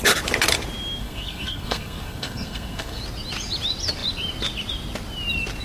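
Birds chirping faintly over quiet woodland background hiss, with a couple of short, louder noises about half a second in.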